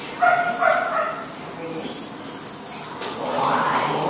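A German Shepherd gives a short, high whine about half a second in. People's voices start near the end.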